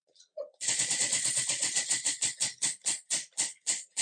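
Prize wheel spinning, its pointer clicking over the pegs on the rim: starting about half a second in, a rapid run of clicks that slows steadily as the wheel winds down.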